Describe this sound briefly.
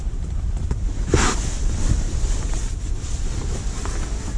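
Gusty wind buffeting the microphone.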